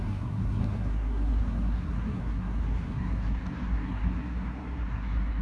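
Road traffic noise: a steady low rumble and hiss of passing cars.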